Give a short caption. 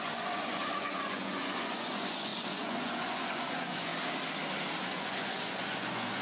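Several dirt-track stock cars racing around a clay oval, their engines a loud, steady drone with the pitch of passing cars rising and falling now and then.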